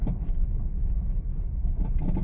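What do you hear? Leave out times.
Irregular clunking knocks from a Honda Mobilio's front suspension as it goes over a rough, bumpy road, heard inside the cabin over a steady low road rumble. The 'glutuk-glutuk' knock comes from a badly worn front stabilizer link.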